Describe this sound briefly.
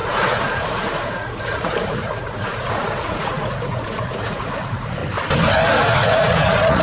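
Wind on the microphone over harbour water.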